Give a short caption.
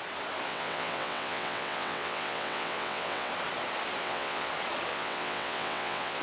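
Waterfall pouring forcefully down a rugged rock face, about two tonnes of water a minute.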